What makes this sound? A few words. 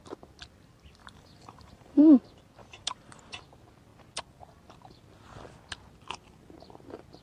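utensil taps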